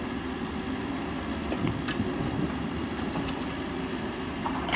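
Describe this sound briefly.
Diesel engine of a Mahindra EarthMaster SX backhoe loader running steadily while its rear arm digs.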